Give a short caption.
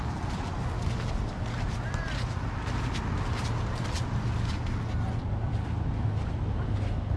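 Street ambience: passersby talking over a steady rumble of road traffic, with scattered footsteps and light ticks.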